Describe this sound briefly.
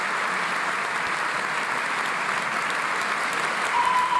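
A large audience applauding.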